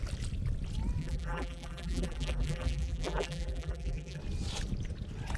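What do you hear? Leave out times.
Water trickling, pouring and splashing, with scattered small knocks and splashes throughout.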